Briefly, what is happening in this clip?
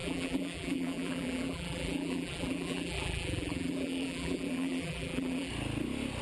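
Beta 450 RR's four-stroke single-cylinder engine running under a rider's throttle on a rough trail, its pitch and loudness rising and falling repeatedly, with occasional knocks from the bike over rocks.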